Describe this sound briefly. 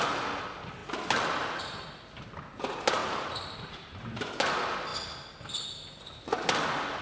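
Squash rally on a glass court.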